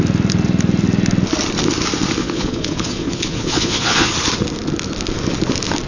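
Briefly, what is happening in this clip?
Wood fire of dry sticks crackling and popping in a clay mud stove, with many sharp irregular snaps.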